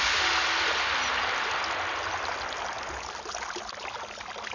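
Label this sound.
fountain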